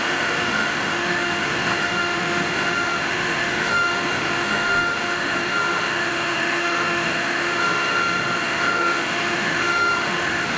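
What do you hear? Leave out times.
Radio-control model plane's motor and propeller running at a steady pitch, recorded by a camera mounted on the airframe, with wind rushing over the microphone.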